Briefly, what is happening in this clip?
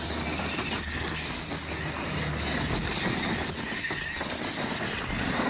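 Tamiya Agrios TXT-2 RC monster truck chassis driving over loose gravel. Its two brushed electric motors whine, rising and falling in pitch with the throttle, over the steady crunch of its big tyres on the stones.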